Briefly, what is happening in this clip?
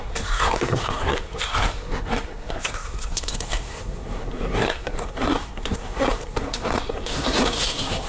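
Crushed ice being chewed close to a clip-on microphone: a dense, irregular run of crisp crunches and crackles.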